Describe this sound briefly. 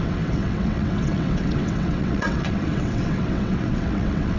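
Tomato soup being ladled into ceramic bowls: faint liquid pouring and a few light clinks of the ladle against the bowls.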